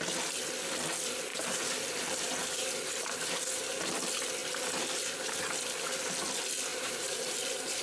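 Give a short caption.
Kitchen tap running into a plastic bowl of shredded cabbage in a stainless steel sink, with hands swishing the cabbage under the stream as it is rinsed.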